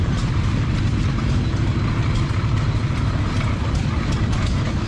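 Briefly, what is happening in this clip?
Antique stationary gas engines running with a steady low drone and a dense rapid clatter.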